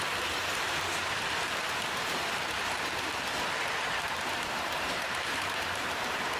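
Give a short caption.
HO-scale model train running on its track.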